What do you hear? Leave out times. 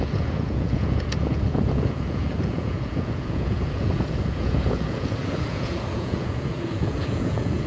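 Wind noise on the microphone while cycling along a road: a steady, low rushing noise with no pause.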